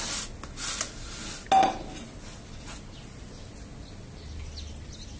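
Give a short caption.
A kitchen knife slicing bell pepper into strips on a plastic cutting board: a run of quick, irregular cuts, each blade stroke tapping the board. Later comes one loud metallic clank with a short ring, the loudest sound, under a low steady hum.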